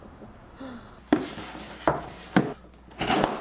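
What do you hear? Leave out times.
Cardboard shipping box being cut open and unpacked by hand.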